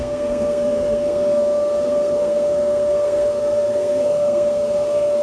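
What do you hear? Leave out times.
Frigidaire dryer's drive motor and blower running under power on a bench test, a steady hum with one strong even tone, showing the motor works.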